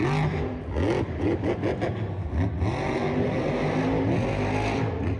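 Monster truck engine revving hard several times, then holding at high revs as the truck runs over dirt jumps.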